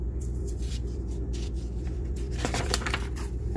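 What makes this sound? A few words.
handling noise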